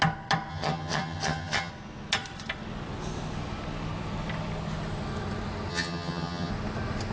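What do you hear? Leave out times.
Hammer driving a flathead screwdriver to break the rivet that holds the soft start of a Pullman Ermator S36 dust extractor.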